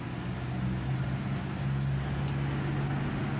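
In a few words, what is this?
vehicle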